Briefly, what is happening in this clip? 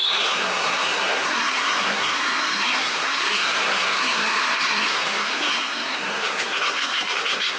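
Songbird nestlings begging for food.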